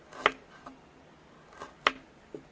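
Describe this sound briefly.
Kitchen knife slicing a carrot into rounds on a wooden chopping board.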